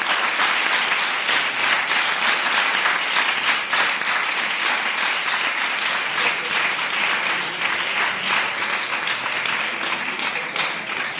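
Audience applauding: a dense run of many hand claps that slowly dies away near the end.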